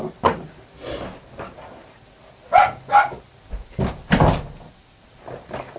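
A dog barking several times in short, separate barks spread over a few seconds.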